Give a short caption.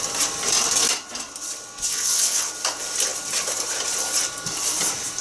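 Silicone spatula stirring a wet strawberry-rhubarb and sugar mixture in a stainless steel pot: rhythmic scraping and squelching strokes against the pot's sides and bottom.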